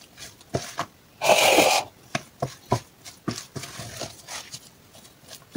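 Wooden spoon stirring thick cake batter with raisins in a plastic bowl: soft scrapes and small knocks against the bowl, with one louder scraping rustle about one and a half seconds in.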